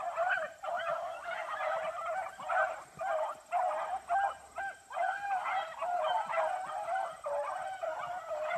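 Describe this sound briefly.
A pack of beagles in full cry, many hounds baying at once on the line of their quarry during a chase.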